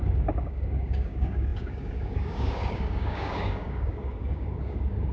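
Steady low engine and tyre rumble heard inside the cab of a moving GAZel van. A brief swell of hiss rises and falls about two and a half to three and a half seconds in.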